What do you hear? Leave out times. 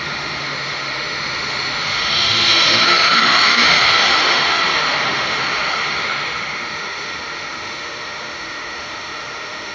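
Motorcycle engine running under steady wind and road noise, heard through a helmet-mounted action camera's microphone.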